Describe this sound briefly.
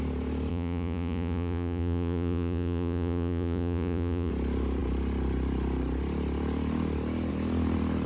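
Quad bike (ATV) engine running steadily under load as it climbs a steep dirt trail, its note rising and falling a little with the throttle.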